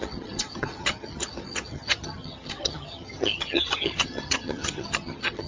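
Close-miked mouth sounds of a person chewing food, a string of sharp wet smacks and clicks about two to three a second.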